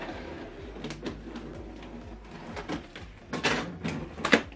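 Cardboard box being opened: scissors working at the packing tape and the cardboard flaps being pulled and handled, giving irregular rustles, scrapes and knocks. The loudest are a few sharp ones in the second half.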